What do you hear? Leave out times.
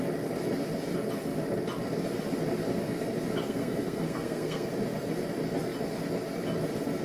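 Steady low roar of a gas forge burner running during the oil quench of a hot 5160 steel blade, with a few light metallic clicks from the tongs.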